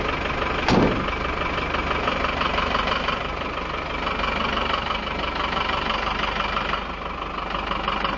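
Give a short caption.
Rescue van's engine idling steadily.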